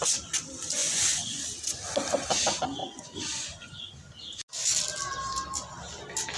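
Rooster clucking in short low calls, mixed with scattered sharp clicks and rustling.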